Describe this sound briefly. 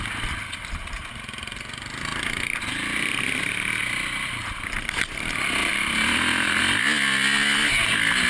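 KTM dirt bike engine running under changing throttle, revving up in rises along a rough trail, with wind rushing over the microphone and a few sharp knocks from the bike hitting bumps.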